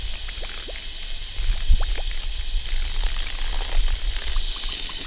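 Water hissing steadily from a garden hose spray nozzle into a glass measuring cup, dissolving amprolium (Corid) powder; the flow starts abruptly just after the beginning.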